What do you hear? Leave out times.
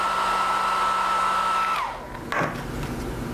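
Handheld electric heat gun running steadily, its fan blowing with a high whine, to shrink heat-shrink tubing over soldered wire joints.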